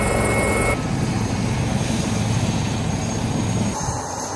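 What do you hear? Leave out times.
AW159 Wildcat helicopter, a steady turbine whine over rotor noise heard inside the cabin.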